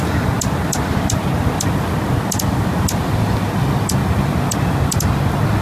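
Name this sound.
hummingbird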